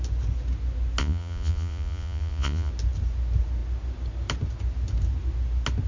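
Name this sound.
laptop keyboard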